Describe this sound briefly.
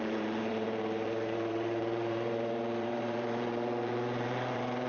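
Turbocharged 3.0-litre VR6 engine of a Golf 4 R32 running steadily under light load on a chassis dyno, with a loud exhaust note through its 3-inch exhaust with the flap open.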